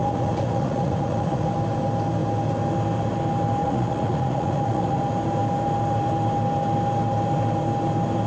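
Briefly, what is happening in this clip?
Steady cabin noise of a Boeing 777-200LR climbing after takeoff: its GE90 turbofan engines and rushing airflow, heard from inside the passenger cabin, with one steady high hum running through the noise.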